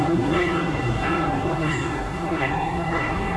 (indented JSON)
{
  "title": "Magdalenski park, Maribor, Slovenia - feeding time",
  "date": "2012-08-26 11:55:00",
  "description": "pigeons rummaging for food amongst the dead leaves in a small park surrounded by city traffic. they flew off in a group as the noon bells rang - i guess lunch break was over.",
  "latitude": "46.55",
  "longitude": "15.65",
  "altitude": "279",
  "timezone": "Europe/Ljubljana"
}